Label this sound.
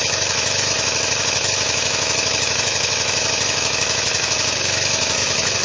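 generator engine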